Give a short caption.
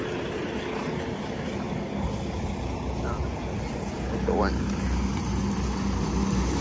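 Highway traffic beside a heavy diesel truck: a low engine running steadily underneath.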